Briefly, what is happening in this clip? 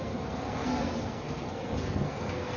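Cabin noise inside a SOR NS 12 city bus on the move: a steady drone of engine and road, with a few short knocks and rattles.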